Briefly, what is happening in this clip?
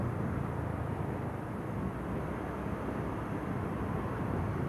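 Steady rush of wind and engine noise from a motorcycle on the move in traffic.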